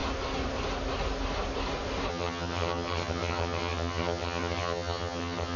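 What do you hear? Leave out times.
Laboratory fatigue-test rigs for bike suspension and wheels running: a loud, steady machine noise with a constant hum and a fast, regular pulsing clatter of the cycling test machines.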